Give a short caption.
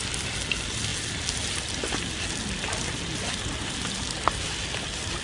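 Knife slicing thin strips off a peeled, hand-held green fruit.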